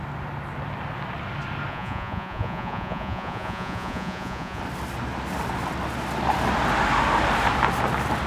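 Outdoor traffic ambience fading in: a steady low rumble of road vehicles with a low hum, growing a little louder near the end.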